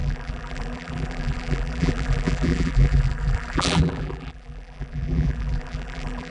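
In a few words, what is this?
bang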